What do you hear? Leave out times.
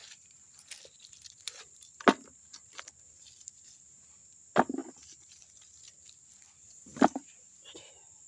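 Handfuls of loose oil palm fruits dropped into a plastic bucket.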